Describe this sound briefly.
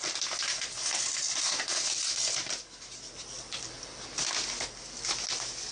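A packet of instant mashed-potato flakes being opened and handled: irregular crinkling and rustling.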